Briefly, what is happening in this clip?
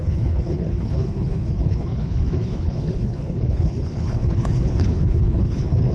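Steady low wind rumble buffeting the microphone over the rushing wash of waves at sea.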